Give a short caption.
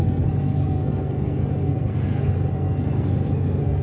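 Ferry's engine running steadily on board: an even low drone with a constant hum above it, unchanging throughout.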